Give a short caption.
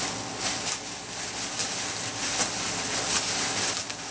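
Packing materials being handled, with continuous rustling and crinkling of plastic and paper. A faint steady hum runs underneath.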